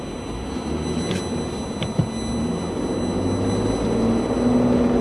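Vehicle engine hum in slow city traffic, heard from inside a car. It grows louder toward the end, and there is one short knock about two seconds in.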